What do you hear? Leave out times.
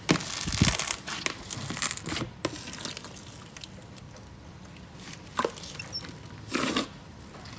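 Hands kneading and stretching a large batch of bubbly clear slime in a plastic tub: irregular wet crackling and popping, with several louder bursts.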